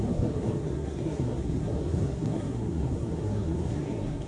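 Honda CB600F Hornet's inline-four engine running at a steady cruise, under a heavy rush of wind noise on a helmet-mounted camera while riding. A short gliding tone comes right at the start and again near the end.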